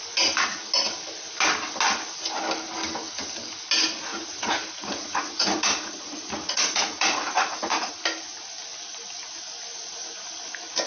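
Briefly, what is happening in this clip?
A spoon stirring chicken in curry masala in an aluminium pressure cooker, clanking and scraping against the pot in irregular clusters over a faint steady sizzle.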